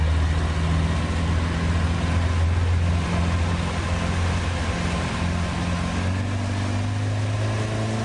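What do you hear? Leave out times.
Boat's outboard motor running and pushing the boat along.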